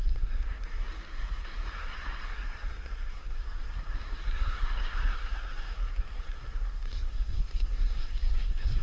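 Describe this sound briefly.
Wind rumbling on a wearable camera's microphone over wading water and small surf.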